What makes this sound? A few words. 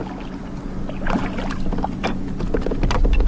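kayak gear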